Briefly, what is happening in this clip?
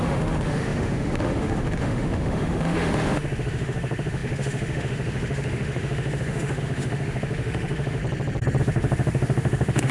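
Wind rushing over a bike-mounted camera on a moving motorcycle.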